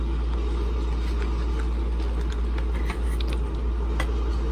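Steady low room hum, with a few faint light clicks from a small plastic toy being handled on a table.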